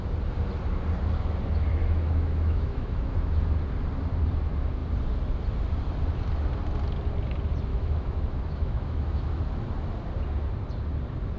Next to the highway, sound of the birds, Traffic sound
Changhua County, Taiwan, 6 April 2017